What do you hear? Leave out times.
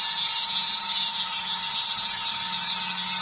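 Small electric rotary drill with a diamond bit running steadily as it drills into the first layer of a glued eMMC chip on a phone board.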